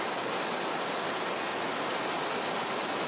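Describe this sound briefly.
Floodwater rushing.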